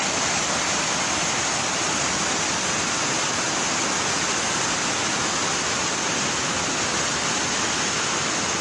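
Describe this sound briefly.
River rapids rushing over rocks: a steady, unbroken white-water noise.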